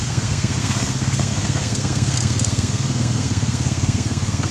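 A steady low engine rumble, like a motor running at an even idle.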